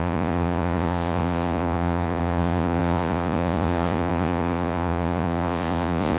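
Steady hum and hiss of a large indoor tennis hall's room noise, with faint murmuring voices and a few light knocks.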